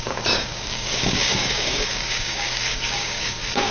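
Filet mignon steaks sizzling steadily as they sear in a hot stainless-steel skillet, with a few light knocks of metal tongs and one sharp clack near the end as the tongs are set down.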